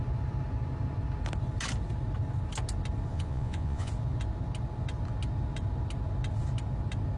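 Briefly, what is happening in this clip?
Car engine running with a steady low rumble, heard from inside the cabin.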